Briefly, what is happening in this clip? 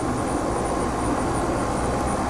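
Insects chirring steadily in a high, finely pulsing drone over a steady outdoor hiss; no shot or other sudden sound.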